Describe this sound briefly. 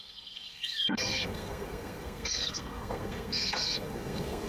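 Bald eagle calling: a series of high, thin whistled notes, each falling in pitch, with some longer screechy stretches.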